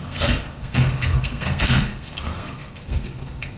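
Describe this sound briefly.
Small clicks and rustles of a remote control's circuit board and flex ribbon cable being handled and pulled free of its connector.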